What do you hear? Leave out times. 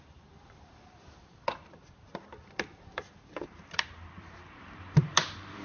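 Plastic air filter housing being put back together.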